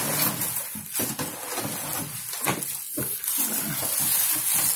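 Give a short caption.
Clear plastic wrapping crinkling and rustling in uneven spurts as hands pull it back from a washing machine in its cardboard box, with a few sharper crackles.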